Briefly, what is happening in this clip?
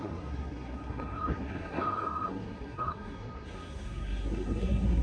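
A heavy diesel truck running at a gravel loading site.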